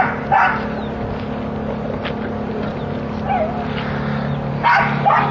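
A dog barking in short, sharp barks: two near the start, then three in quick succession about five seconds in.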